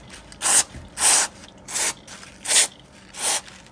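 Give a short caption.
Hand work on the small parts of an Abu Garcia Ambassadeur 1500C baitcasting reel.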